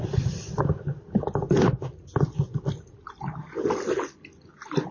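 Close handling noise on a plastic kayak: an irregular run of knocks, clicks and rustles as the camera and gear are moved around.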